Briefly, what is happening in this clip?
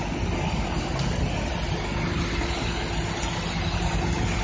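Honda Brio Amaze small sedan creeping toward the microphone at low speed with its engine running at low revs, giving a steady hum, under irregular wind rumble on the microphone.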